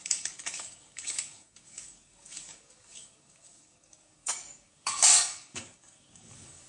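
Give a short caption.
Stainless steel kitchen utensils and dishes clinking and clattering against each other in irregular sharp knocks.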